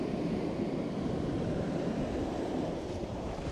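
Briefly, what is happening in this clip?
Surf in the shallows: waves breaking and foaming whitewater washing around the feet, with wind noise on the microphone.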